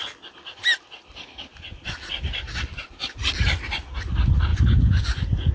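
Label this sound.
dog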